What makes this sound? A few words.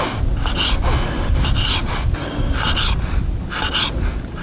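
knife cutting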